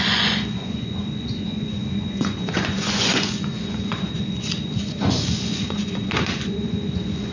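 Sheet of paper crinkling and rustling in short bursts as it is handled and unfolded, over a faint steady hum.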